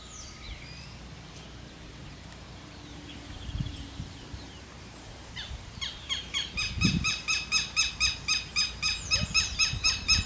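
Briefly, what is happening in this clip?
Wild birds calling outdoors.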